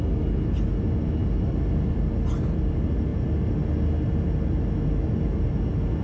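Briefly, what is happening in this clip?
Boeing 737-300 cabin noise at the window beside its CFM56-3 turbofan during the climb after takeoff: a steady rumble with a constant droning tone over it.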